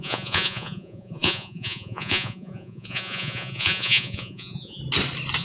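A blade chopping into brush and weeds at the base of a tree: sharp cuts roughly once a second, a few in quick pairs.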